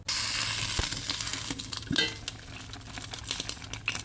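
Water boiling hard in a stainless pot of noodles on a 12-volt DC hotplate: a hissing, bubbling sound that starts suddenly just after the start and slowly fades. Two sharp metallic clinks come about one and two seconds in.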